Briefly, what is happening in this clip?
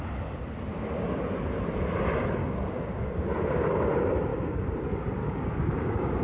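Airplane engine noise from aircraft flying at an airshow.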